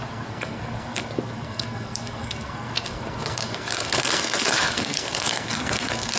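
Small wet mouth clicks from chewing marshmallow Peeps, then from about three and a half seconds in, louder crinkling of the packs' clear plastic wrapper as hands dig out the next Peep.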